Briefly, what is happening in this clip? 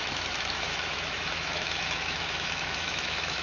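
Steam donkey engine working a log on its cable.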